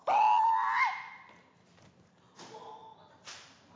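A child's loud, high-pitched yell, held for under a second, as he throws a paper ninja star, followed by a few softer giggles and breaths.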